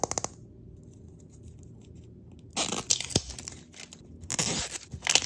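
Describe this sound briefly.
Plastic wrapping and packaging on a toy capsule ball being torn open and crinkled, in loud crackling bursts with sharp clicks.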